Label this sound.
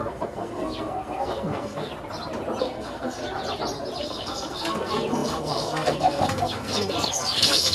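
rooster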